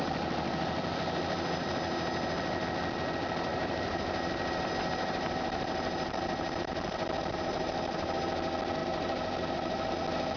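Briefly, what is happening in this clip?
Helicopter in flight heard from an open, doors-off cabin: steady rotor and engine noise with a constant high whine running through it.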